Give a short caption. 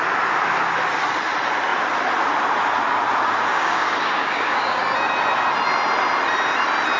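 Steady road traffic noise from buses and cars crossing the bridge.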